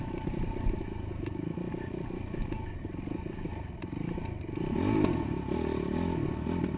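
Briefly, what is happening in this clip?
Dirt bike engine running continuously.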